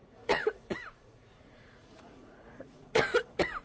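A person coughing twice in quick succession, then twice more about two and a half seconds later.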